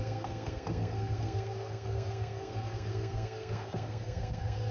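Steady low hum of an engine running, with a few faint taps.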